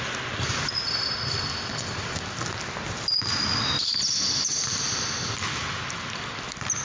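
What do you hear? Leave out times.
A basketball bouncing on a hardwood gym floor, with many short, high-pitched sneaker squeaks as players cut and stop.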